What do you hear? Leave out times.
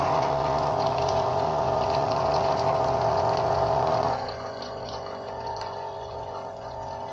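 Saeco Odea Giro espresso machine's pump running with a steady hum while coffee streams from the spout into a paper cup.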